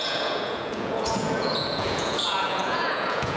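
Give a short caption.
Live basketball game in a gymnasium: a basketball repeatedly bouncing on the court floor, with players and spectators calling out and the sound echoing around the hall.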